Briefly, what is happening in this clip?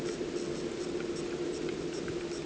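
Underwater ambience picked up by a camera in its housing on the seabed: a steady low hum with scattered faint clicks.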